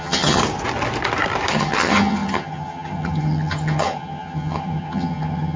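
Small plastic toy pieces clicking and clattering in a plastic compartment tray as they are picked up and put down, with one sharp clack a little after one and a half seconds in.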